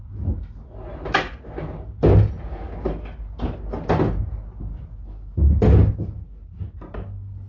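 Hand tools clanking and knocking against the transmission thermostat block in a bench vise while the bypass eliminator plug is tightened: a handful of separate sharp knocks, the loudest about five and a half seconds in.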